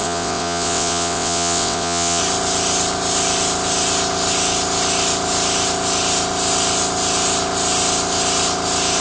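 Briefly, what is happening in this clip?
Airbrush compressor starting abruptly and running with a steady hum, while the airbrush sprays colour with a hiss that pulses rhythmically as the trigger is worked.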